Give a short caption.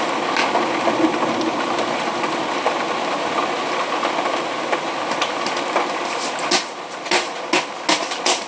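Rolling thunder from a severe thunderstorm.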